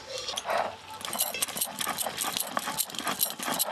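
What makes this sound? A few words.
grinding stone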